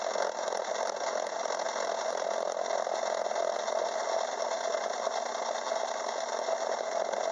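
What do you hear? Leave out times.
Craftsman 6-inch metal lathe running steadily while a gear cutter takes a pass through a steel blank, cutting one tooth space of a 64-tooth change gear.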